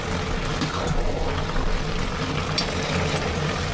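Grated carrots for carrot halwa simmering in a steel pan, a steady low hiss as their water cooks off, with a few light clicks of a metal spatula stirring against the pan.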